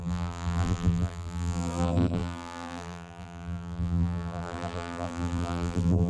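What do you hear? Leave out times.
Modified DJI Mavic quadcopter flying overhead, its motors and propellers whining, the pitch rising and falling as it revs through manoeuvres.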